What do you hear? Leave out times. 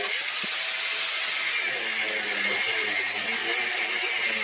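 Angle grinder cutting through a steel hex shaft, a bright grinding hiss over the motor, whose pitch dips and recovers as it bites under load.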